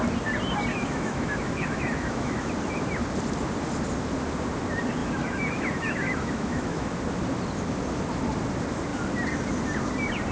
City Atmo B
City atmo recorded with TASCAM DR40 and processed in Adobe Audition CC.
a, ambiance, ambience, ambient, background, city, field-recording, people, soundscape, town, traffic